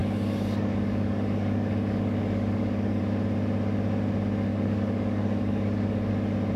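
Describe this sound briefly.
Cirrus SR22's six-cylinder piston engine and propeller droning steadily in cruise flight, an even, unchanging hum.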